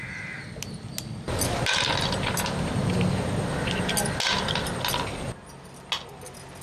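Apple snail shells clinking against one another and against a clay bowl as hands pick through them, a run of small clicks and clinks for a few seconds from about a second in, with one sharper click later.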